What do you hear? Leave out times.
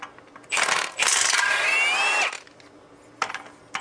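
Cordless impact wrench running the flex plate (flywheel) bolts out of a 351 Cleveland V8, one bolt at a time.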